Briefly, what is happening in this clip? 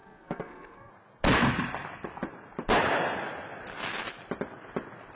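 Aerial fireworks going off overhead.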